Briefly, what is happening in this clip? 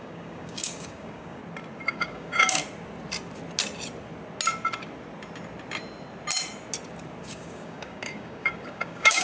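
Steel and brass clutch plates of a Twin Disc MG509 marine gear clinking as they are slid one by one onto the splined hub of the forward clutch pack: a string of irregular metallic clinks over a faint steady low hum.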